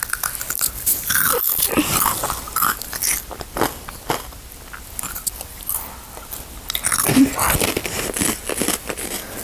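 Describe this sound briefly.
Crunchy orange snack being bitten and chewed close to the microphone: clusters of crisp, crackly crunches with quieter chewing in between.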